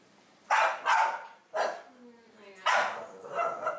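A Boston Terrier barking at a dog on the television: a handful of sharp, loud barks, the first two close together about a second in, then another about two seconds later and a fainter sound near the end.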